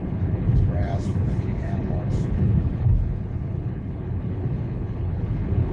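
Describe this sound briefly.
Steady road and engine rumble inside a car cruising at highway speed.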